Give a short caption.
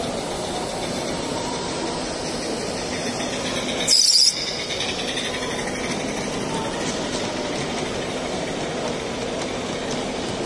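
Small 16mm-scale live-steam model locomotive running on a garden railway layout over a steady hubbub of crowd chatter.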